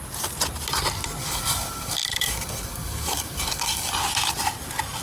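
Handling noise from a homemade foil-covered cardboard toy dump-truck cab being turned in the hand: light crinkling and scraping with a few short clicks, and one louder crinkle about two seconds in.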